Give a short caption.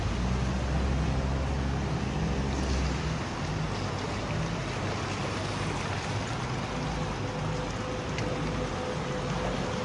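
Flowing floodwater rushing steadily.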